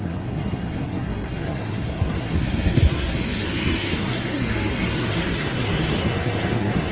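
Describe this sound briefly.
Wind buffeting the microphone over a steady low rumble.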